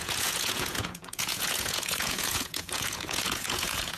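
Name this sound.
plastic bag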